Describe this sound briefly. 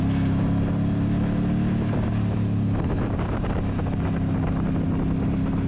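Can-Am Maverick side-by-side's engine running as it drives off-road, its pitch rising and falling as the throttle changes.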